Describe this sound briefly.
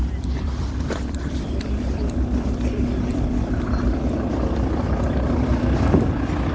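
Truck and car engines idling in a stalled traffic jam, a steady low rumble.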